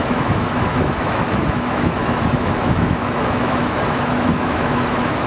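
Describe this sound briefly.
A fireworks display heard from far off: a steady, dense rumble and crackle of shells and ground fountains running together, with only a couple of slightly louder pops, over a steady low hum.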